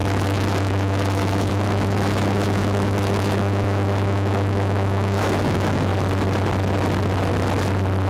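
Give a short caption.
Airboat's engine and air propeller running steadily at cruising speed: a loud, constant low drone with a rush of air over it.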